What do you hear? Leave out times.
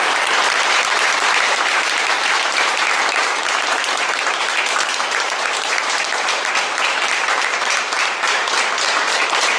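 A small crowd of people applauding.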